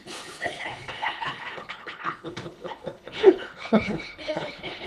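Men laughing and chuckling in short bursts, with a louder laugh about three seconds in.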